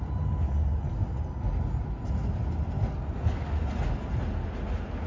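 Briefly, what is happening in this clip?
Ganz CSMG2 articulated tram running past close by.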